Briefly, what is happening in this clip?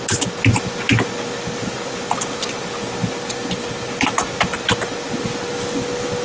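Computer keyboard keys tapped in two short bursts of typing, a few keystrokes each.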